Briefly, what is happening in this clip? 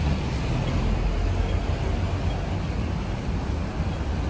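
Road traffic on a wet street.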